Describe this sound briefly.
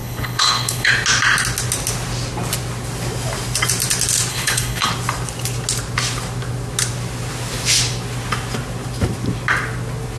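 Hand socket ratchet clicking in several short bursts of rapid clicks as it is swung back and forth on a long extension, loosening engine mount bolts, with light metal clinks of the socket.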